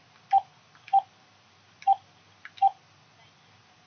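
Keys pressed one at a time on a handheld phone's keypad: five short beeps, all at the same pitch and each with a small button click, coming unevenly over about three seconds.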